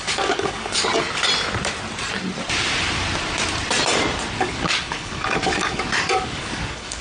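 Steel pots and bowls clinking and knocking: a string of sharp metallic clanks over several seconds, the loudest a little past the middle.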